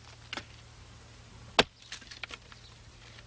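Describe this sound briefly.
Axe chopping firewood to stove length on a chopping block.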